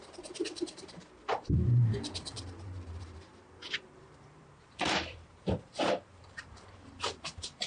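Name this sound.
knife cutting insulation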